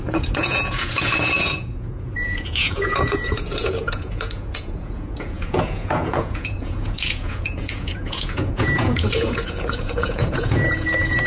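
Dishes and glassware clinking and knocking, with liquid being poured, as soju is mixed into sikhye (sweet Korean rice punch). There is a louder splashy pour between about half a second and two seconds in.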